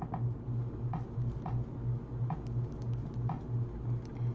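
Small sharp clicks and taps of a bracelet being handled and turned over, scattered irregularly, over a faint low hum that pulses at a steady, even rate.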